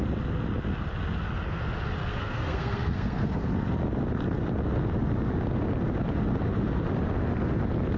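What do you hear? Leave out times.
Ride noise from a Kugoo G-Booster electric scooter: heavy wind buffeting on a microphone mounted by the wheel, over a steady rumble of the tyre on the road. A faint whine rises briefly a few times.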